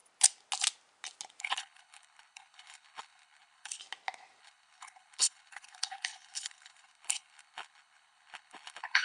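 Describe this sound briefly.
Close handling sounds of a plastic dulce de leche tub and a metal spoon: scattered sharp clicks and taps.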